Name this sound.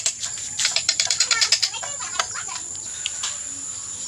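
ratchet wrench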